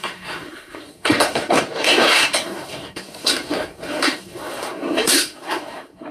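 Hard plastic parts of a Paw Patrol Super Mighty Pups lookout tower toy being handled and pressed together: a burst of rattling and knocking, then a few scattered clicks and one sharp snap, the loudest.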